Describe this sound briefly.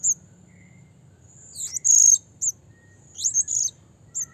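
Blue-crowned hanging parrot (serindit) giving short, sharp, very high-pitched shrill calls, the calls it uses to challenge a rival.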